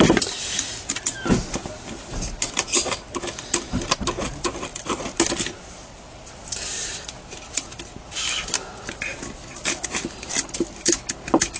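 Scissors snipping small pieces off ribbon and lace, with scattered light clicks and knocks of craft materials being handled on a tabletop and a couple of short swishes about seven and eight and a half seconds in.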